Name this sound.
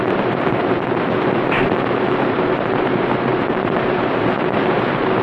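crackling noise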